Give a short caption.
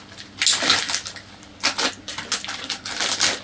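Clear plastic wrapping around a stack of LEGO instruction booklets being torn open and handled by hand: irregular crinkling with scattered sharp crackles.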